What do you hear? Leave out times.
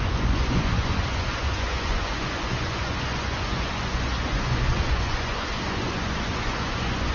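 Steady rain with two rolls of thunder.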